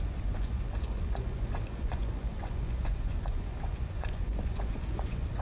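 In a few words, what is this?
kitten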